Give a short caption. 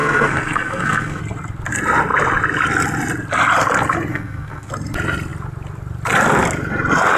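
Wind and sea noise around a small outrigger boat, with irregular splashing as a handline is hauled in and a hooked fish splashes at the surface.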